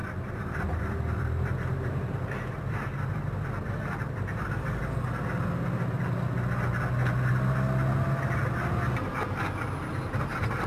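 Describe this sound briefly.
Engine drone and road noise heard from inside a moving vehicle: a steady low hum with a rushing haze above it that swells and eases a little as it drives along.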